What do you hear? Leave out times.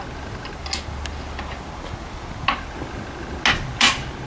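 Sharp metallic clicks and clacks of a Springfield Model 1873 "Trapdoor" rifle being reloaded between shots. The hinged breechblock is flipped open, the spent case is pulled out and a fresh cartridge goes in before the breech is snapped shut. The clicks are scattered and separate.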